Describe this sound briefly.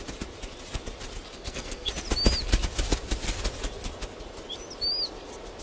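Zebra hooves drumming on dry, dusty ground as a herd runs past.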